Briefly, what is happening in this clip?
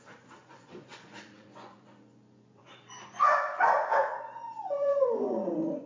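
A dog left alone barking and howling in distress, a sign of separation anxiety.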